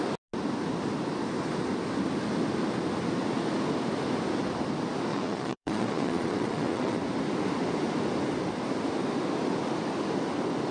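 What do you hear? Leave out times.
Ocean surf breaking on a beach: a steady, loud wash of waves.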